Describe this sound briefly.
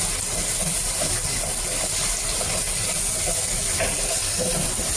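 Chopped onion, carrot, green chilli and bell pepper sizzling in oil while being stir-fried with a wooden spatula in a nonstick pan. A steady sizzle runs under soft scraping and scattered taps of the spatula.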